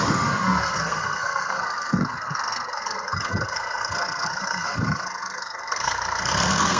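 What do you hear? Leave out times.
TAFE 5900 DI tractor's diesel engine running steadily while working a rotary tiller through dry soil.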